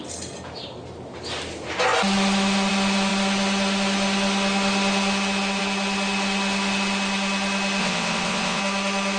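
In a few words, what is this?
card scraper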